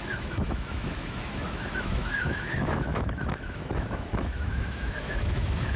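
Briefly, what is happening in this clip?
Hurricane-force wind buffeting the microphone in a heavy, low rumble.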